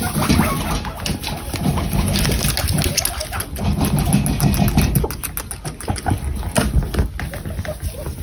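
Guinea pigs purring and chutting in low bouts of a second or so, with small feet pattering and scuffling on a mat.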